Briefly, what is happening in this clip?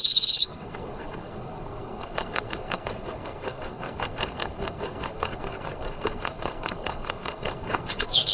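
A wren singing in two long bouts, each a string of quick, falling whistled notes alternating with harsh buzzy trills.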